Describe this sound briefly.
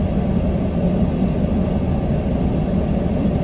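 Steady low rumble of a car running, heard from inside the cabin.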